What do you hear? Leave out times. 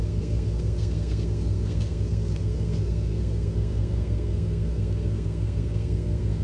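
Steady low hum and rumble with several steady low tones.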